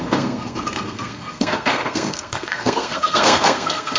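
Goats bleating, with a sudden knock at the start and then irregular clattering as a dairy goat scrambles up onto a milking stand.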